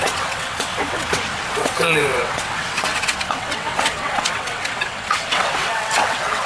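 Machete blade cutting and scraping along a fresh banana leaf stalk: irregular light clicks and snicks. A brief faint voice about one and a half seconds in, and the sound drops out briefly near the end.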